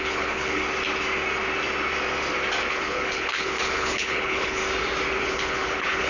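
A few scattered sharp clicks and cracks as cooked crab and shrimp shells are broken and peeled by hand, over a steady low hum.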